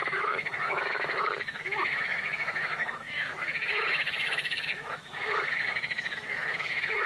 Birštonas, Lithuania, frogs
River Nemunas frogs. The bateries of my main recorder died, so, as always, back-up device is Sennheiser ambeo smart headset...